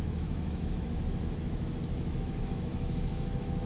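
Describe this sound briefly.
Scania 124/470 truck's straight-six diesel droning steadily while driving, heard from inside the cab with tyre and road rumble on snow.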